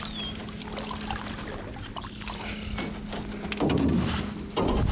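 Largemouth bass splashing at the surface beside a canoe as it is landed, then a louder bump and rustle about four seconds in as the fish is handled in the boat.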